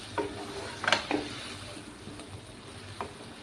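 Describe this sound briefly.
Hot water poured into a hot wok of spice-fried taro.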